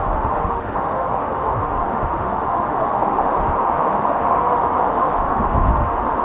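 Heavy tropical downpour pelting a flooded street, a steady loud hiss of rain, with low wind rumble on the microphone about five and a half seconds in.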